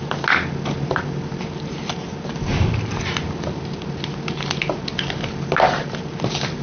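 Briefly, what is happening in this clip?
Hands handling and prying open a clear plastic gachapon capsule: scattered sharp plastic clicks and clacks.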